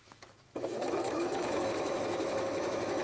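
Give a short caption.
Electric sewing machine stitching PUL fabric along a zipper in three steady runs.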